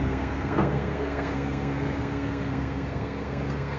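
Heavy diesel engine of a tracked excavator running steadily with an even drone, and a single light knock about a second in.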